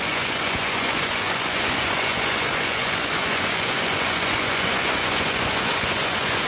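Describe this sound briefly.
Bench grinder running with a rough piece of nagasui agate held against its grinding wheel: a steady grinding noise as the stone is ground down.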